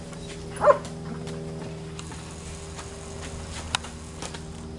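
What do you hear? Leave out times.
A dog barking: three short, sharp barks.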